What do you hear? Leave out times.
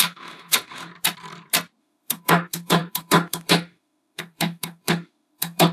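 Small magnetic balls clicking and snapping together as rows and blocks of them are pressed into place, in bursts of rapid sharp clicks separated by short pauses.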